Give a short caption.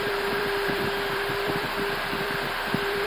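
Steady flight-deck noise of an Airbus A320 on final approach: a hiss of airflow with a constant hum that briefly drops out several times, and a few faint clicks.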